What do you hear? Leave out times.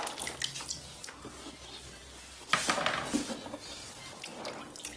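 Hands sloshing through a basin of water and açaí juice, rubbing the berries to loosen the pulp from the seeds, with irregular splashes and drips.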